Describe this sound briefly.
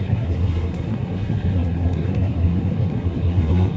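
Airbus A320-200 jet engines at takeoff thrust during the takeoff roll, heard inside the cabin as a loud, steady roar with a deep low rumble.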